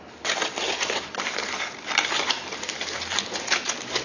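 Aluminium foil crinkling and crackling as it is handled and folded around a fingertip, starting about half a second in.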